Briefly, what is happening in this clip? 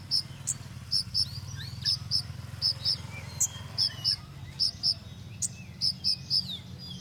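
Caged male sunbird (kolibri ninja) singing.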